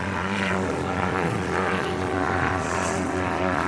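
Steady engine drone: a low hum with several held tones above it that do not change pitch, with faint voices of people around.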